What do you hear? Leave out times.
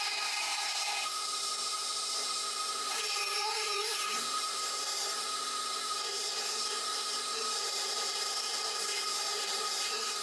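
Carbide 3D router spindle on a Shapeoko 3 XL CNC machine running at speed with a steady high whine while its 90-degree V-bit engraves letters into pine.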